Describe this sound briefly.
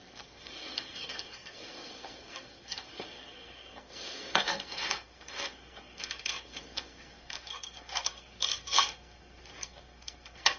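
Irregular metal clinks and short scrapes as a steel plane blade and small hand tools are handled and set on a grinder's tool rest.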